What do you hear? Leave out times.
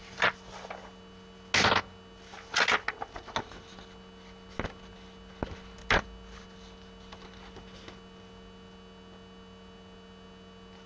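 A steady low electrical hum.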